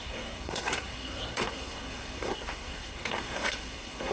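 Footsteps, unhurried, a step roughly every second, over a faint steady background hiss.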